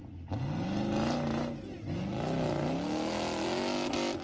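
Modified Nissan Patrol off-road pickup's engine revving hard under load on a steep dirt climb, its pitch surging up and dropping back about four times.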